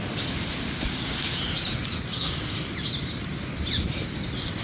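Small birds chirping repeatedly in short high notes over a steady low rumble, with a couple of faint knocks.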